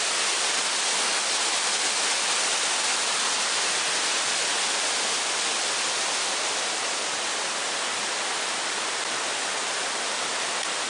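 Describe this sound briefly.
Mountain stream rushing down a small rocky cascade: a steady, loud rush of falling water.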